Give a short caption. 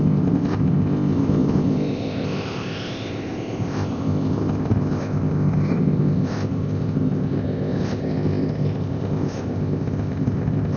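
Several tuned drag-racing motorcycle engines running loudly, their revs rising and falling repeatedly.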